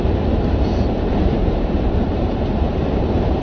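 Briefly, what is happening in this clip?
Steady low rumble of tyre and engine noise inside a moving car's cabin on a highway.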